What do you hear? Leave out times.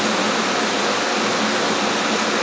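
Commercial kitchen exhaust hood fan running with a steady rushing drone and a low hum.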